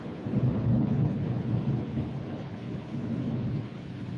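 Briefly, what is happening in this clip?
Thunder.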